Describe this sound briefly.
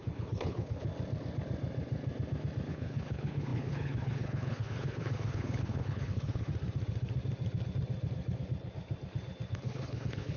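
Motorcycle engine running under way, with road and wind noise on the microphone.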